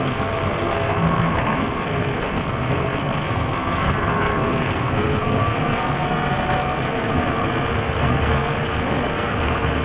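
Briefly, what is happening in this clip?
Diesel locomotive heard from the cab, its engine running loud and steady under the rumble of the moving train.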